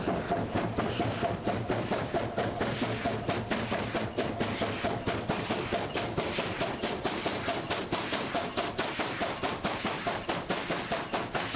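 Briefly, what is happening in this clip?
A long train of loaded coal hopper wagons rolling past close by, their steel wheels clattering over the rail joints in a fast, even rhythm.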